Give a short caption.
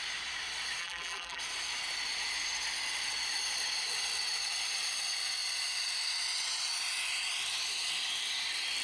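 OO gauge model freight train running past on garden track, a long rake of hopper wagons.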